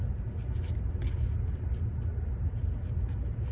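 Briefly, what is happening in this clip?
Trading cards being thumbed through one at a time by hand: soft scrapes and flicks of card stock as each card slides off the front of the stack. A steady low hum runs underneath.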